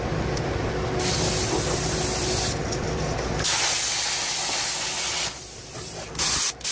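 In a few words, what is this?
plasma cutter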